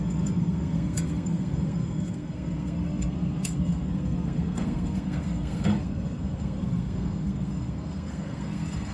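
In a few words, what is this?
machinery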